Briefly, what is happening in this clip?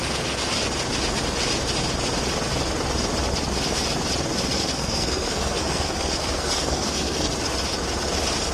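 Helicopter idling on the ground with its main rotor turning: a loud, steady rotor and turbine-engine noise with a high whine over it.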